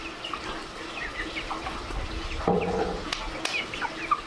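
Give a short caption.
Chickens clucking.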